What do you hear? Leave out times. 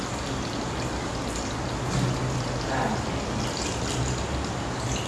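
A yeast starter poured from a glass flask into a plastic fermenter of wort, liquid splashing and trickling steadily, over a steady low hum: the yeast being pitched into the beer.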